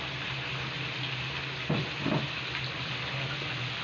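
Chicken pieces cooking in spiced liquid in a wok on a gas stove, a steady sizzling hiss. Two brief knocks come about two seconds in.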